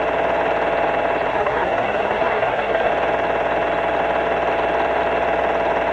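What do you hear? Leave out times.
Film projector running steadily, its motor and mechanism making a constant whirring hum.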